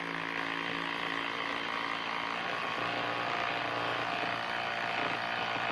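Hilti cordless impact driver hammering steadily under load as it drives a 4-inch by 1/2-inch lag screw into a wood log through a socket.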